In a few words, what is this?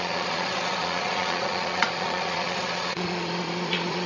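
cordless driver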